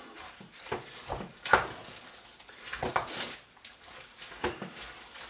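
Wooden spoon stirring a thick bean and ground-beef mixture in a plastic-lined slow cooker crock: irregular soft knocks and scrapes at uneven intervals.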